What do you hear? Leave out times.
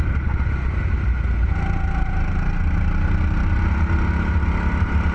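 Go-kart's small engine running under race load, heard from on board the kart, its pitch dipping and rising a few times through the laps.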